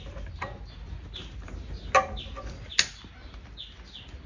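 Birds chirping faintly in short, scattered calls. Two sharp clicks sound a little after two seconds and again about a second later.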